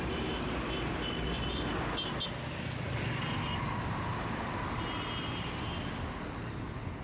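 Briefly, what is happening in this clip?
Busy city street traffic: auto-rickshaw, car and motorcycle engines running past in a steady rumble, with several short high-pitched horn toots scattered through.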